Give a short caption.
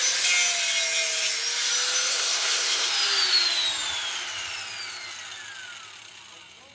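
Electric angle grinder running at speed as its disc grinds a wooden knife handle, its whine sagging in pitch each time the disc bites into the wood.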